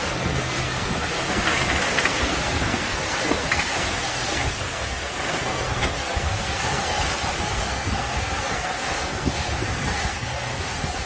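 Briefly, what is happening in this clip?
Strong wind buffeting the microphone and rough sea rushing and splashing along the hulls of an F31 trimaran sailing fast.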